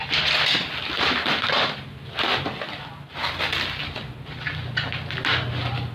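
Plastic bubble wrap around a parcel being cut and pulled open by hand: irregular crinkling and crackling with sharp rustles.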